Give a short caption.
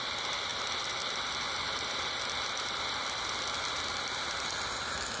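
Miniature live-steam model traction engine running: a steady hiss of steam and burner with a light mechanical clatter from its small cylinders and gearing.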